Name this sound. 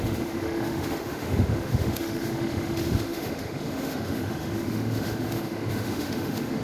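wind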